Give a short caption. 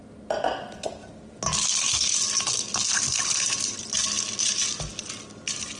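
Water sloshing, with ice clinking, as a hand stirs and swishes blanched sweet potato sticks around in an ice-water bath.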